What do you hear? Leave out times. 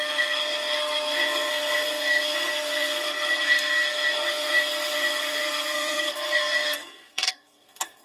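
Drill press running with a steady whine as its bit bores into a small wood block.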